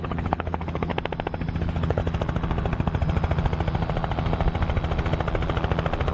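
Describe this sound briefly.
Robinson R66 turbine helicopter flying in, hovering low and setting down, its main rotor beating steadily over the engine's running noise.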